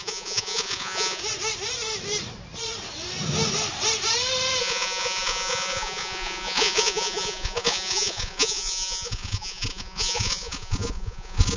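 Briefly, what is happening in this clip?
Nitro engine of a radio-controlled truggy running at high revs, its pitch rising and falling again and again as the truck accelerates and slows around the track.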